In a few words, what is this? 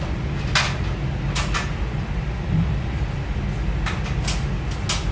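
ladder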